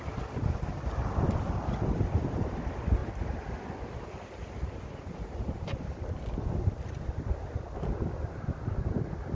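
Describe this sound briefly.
Wind buffeting the microphone.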